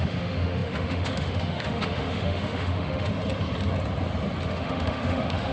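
Steady low engine rumble, with a few light clicks and knocks scattered through it.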